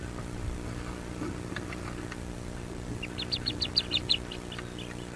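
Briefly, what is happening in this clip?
Wood duck ducklings peeping: scattered short high peeps.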